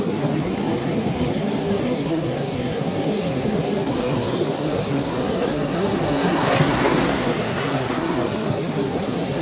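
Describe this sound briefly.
Ocean surf breaking and washing up a sandy beach.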